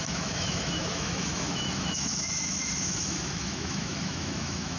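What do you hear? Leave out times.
Steady low outdoor rumble.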